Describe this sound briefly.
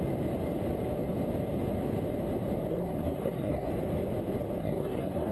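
Steady rush of wind buffeting a bike-mounted camera microphone, mixed with tyre and road noise, as an electric bicycle rides along at speed. A faint steady high tone runs underneath.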